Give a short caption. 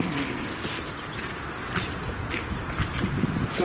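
Footsteps: irregular scuffing steps of someone walking across a yard, heard as scattered short knocks, with faint voices in the background.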